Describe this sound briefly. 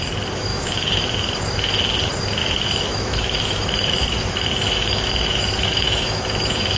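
Night chorus of insects and frogs.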